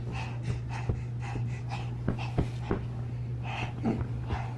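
Baby's quick, excited breathing: short breathy puffs about three a second, with three sharp taps a little past halfway.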